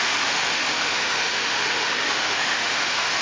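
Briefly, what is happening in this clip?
Tractor engine running steadily at a constant speed.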